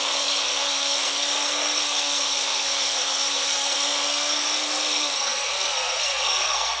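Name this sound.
belt file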